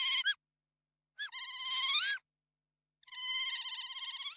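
Otter vocalizing: high, rapidly trilled chirping squeals in three separate calls. One ends about half a second in, the next comes around two seconds in, and a longer one starts about three seconds in; each flicks up in pitch at its end.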